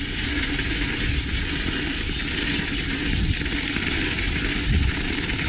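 Mountain bike rolling fast down a gravel trail: a steady rush of tyre noise on loose gravel, with wind on the microphone and a heavier thump about four and a half seconds in.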